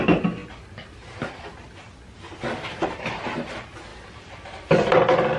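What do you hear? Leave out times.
Aluminium drink cans and shot bottles handled and set down on a wooden table, with rummaging in a cardboard box: a few scattered knocks over rustling.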